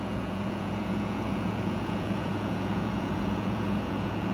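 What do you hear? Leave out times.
Frigidaire 6,000 BTU window air conditioner running, its fan blowing steadily.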